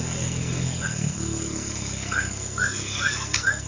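A bird calling faintly in short rising chirps: one about a second in, then a quick run of five at about two or three a second from just past the middle, with a single sharp click near the end.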